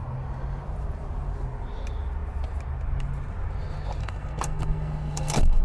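Low steady hum inside an SUV cabin, with a few light clicks and one loud thump near the end.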